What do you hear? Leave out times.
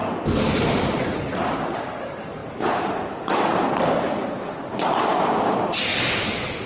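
Padel ball being struck with solid padel rackets and bouncing during a rally.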